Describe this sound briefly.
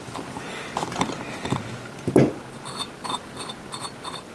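Small metal parts of a Walbro WF-7 carburetor's float bowl being handled.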